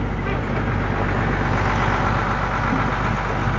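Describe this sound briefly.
Excavator's diesel engine running steadily.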